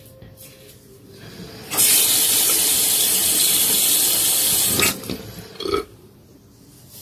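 Bathroom sink tap running for about three seconds, starting about one and a half seconds in and shutting off sharply, as the slant razor is rinsed between passes. A brief knock follows about a second later.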